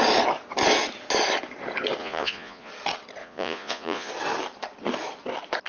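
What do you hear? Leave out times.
Loud, repeated slurping of ramen noodles and hot broth from bowls by two people eating, in a string of short noisy sucks.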